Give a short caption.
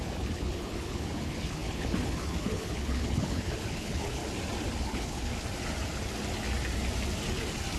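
Steady outdoor street ambience.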